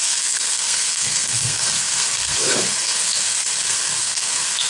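Chopped garlic and dried red chillies sizzling in hot oil in a small nonstick frying pan: a steady hiss with scattered small pops, the garlic frying toward brown for a tempering.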